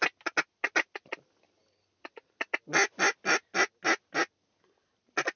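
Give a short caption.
Two hand-blown duck calls giving runs of quick, loud quacks.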